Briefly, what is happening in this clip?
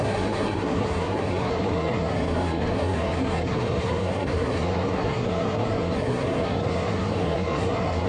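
A Cummins ISL9 diesel engine in a 2011 NABI 40-foot transit bus, heard from on board, running with a steady, even drone that holds one pitch throughout.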